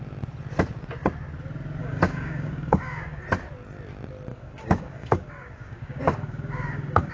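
Pickaxe and hoe blows striking packed soil and roots, about nine sharp strikes at uneven intervals. Crows caw in the background.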